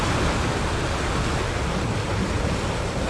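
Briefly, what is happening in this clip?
Ocean waves washing in.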